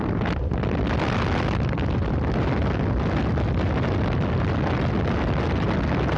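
Wind buffeting the microphone of a camera riding on a moving motorbike: a loud, steady rushing noise that never lets up.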